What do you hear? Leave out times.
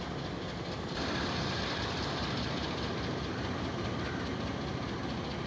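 Diesel locomotive engine running with a steady low throb as it slowly moves a passenger train along a station platform.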